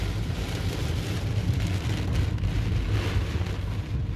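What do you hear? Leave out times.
Torrential rain drumming hard and steadily on a car's roof and windshield, heard from inside the moving car, over a steady low rumble of the car and its tyres on the flooded road.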